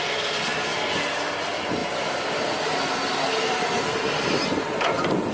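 Doosan DX225LCA crawler excavator's diesel engine and hydraulics working steadily as it empties a bucket of sand into a truck and swings back. A few sharp knocks come about four and a half seconds in.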